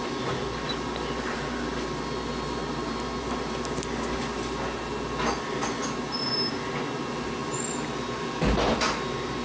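Steady low room hum and hiss with a few faint ticks, broken about eight and a half seconds in by a short, louder bump.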